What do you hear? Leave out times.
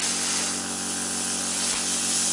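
Tenya Cut60C plasma cutter's arc cutting steel plate: a steady, harsh hiss over a buzzing hum.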